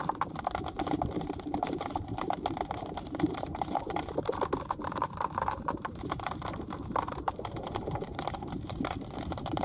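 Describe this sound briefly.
Underwater sound heard through a GoPro in its waterproof housing: a dense, steady crackle of small clicks over a low murky rumble of water.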